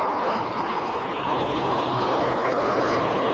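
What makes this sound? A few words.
jet engine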